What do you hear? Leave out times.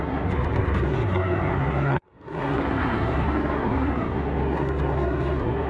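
An engine running steadily at constant speed.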